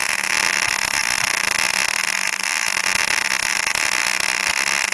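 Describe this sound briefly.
MIG welding arc on a steel snowmobile ski.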